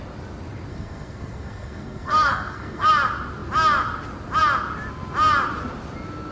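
A crow cawing five times in an even series, about one caw every 0.8 seconds, starting a couple of seconds in, over faint steady background noise.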